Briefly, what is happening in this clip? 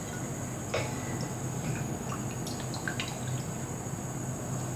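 Thick milk trickling and dripping through a funnel into a glass bottle.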